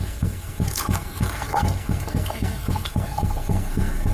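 Milk at a rolling boil in a pan, bubbling with soft, regular plops about four a second.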